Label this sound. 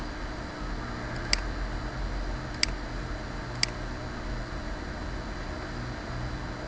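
mouse click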